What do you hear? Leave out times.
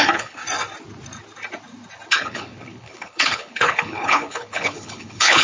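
Small metal parts of an antique safety razor blade sharpener clinking and clattering as they are handled and taken apart, in irregular taps and clicks.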